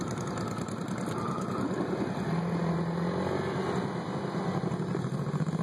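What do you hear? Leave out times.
Motorcycle engine running under way.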